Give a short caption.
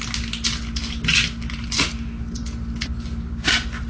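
Small plastic wrapper crinkling and rustling in a child's fingers as she picks at it to get it open, in quick irregular bursts of rustle, over a faint steady hum.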